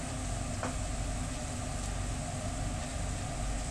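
Philly steak meat and peppers sizzling on a food truck's flat-top griddle over a steady low mechanical drone, with a single short clink about a second in.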